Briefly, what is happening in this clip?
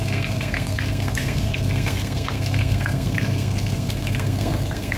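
Breaded hammour (grouper) fillets shallow-frying in hot oil in a frying pan: a steady sizzle of many small crackling pops, over a low steady hum.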